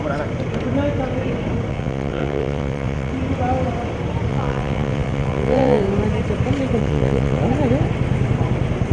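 Background chatter of several people talking over each other, with no clear words, above a steady low rumble that grows a little louder about five and a half seconds in.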